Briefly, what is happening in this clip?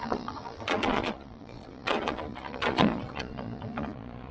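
Diesel engine of a John Deere tracked log loader running steadily while its Rotobec grapple works a pile of logs.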